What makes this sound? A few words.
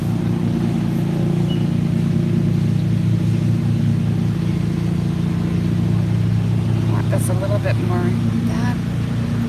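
lawn mower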